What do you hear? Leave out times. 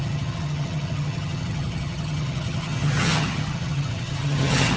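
Aircraft radial engine in a pickup truck running at idle, with about eight short throttle blips that each rise and fall in pitch.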